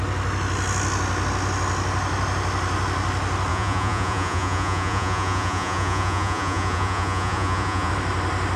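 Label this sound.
ATV engine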